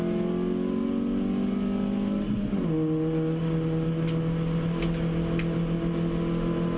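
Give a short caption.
A Hyundai Excel race car's four-cylinder engine, heard from inside the cabin, running hard under load.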